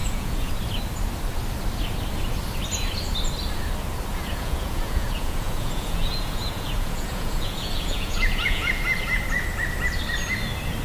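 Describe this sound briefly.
Outdoor background noise with a steady low rumble and birds chirping, including a couple of short trilling calls.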